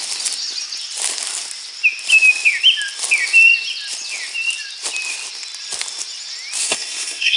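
Small songbirds chirping in a quick run of short calls, with a few crunching footsteps on dry fallen leaves and a faint steady high hiss behind.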